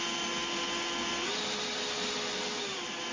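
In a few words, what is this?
leaf blower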